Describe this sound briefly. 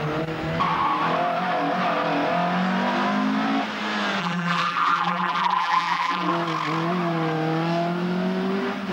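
Ford Escort rally car's 1600 cc stage 3 tuned engine driven flat out, revving high and dropping away again and again through gear changes and corners, with the tyres squealing and skidding on tarmac at times.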